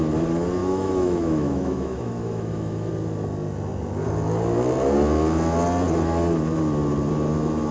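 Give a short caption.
Racing superbike engines heard from onboard cameras over steady wind rush. First a Yamaha R1's inline-four, its revs dipping and rising again through a corner.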